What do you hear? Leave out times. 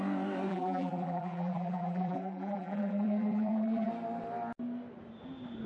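Rally car engines running hard at high revs on a tarmac stage: one car's engine note.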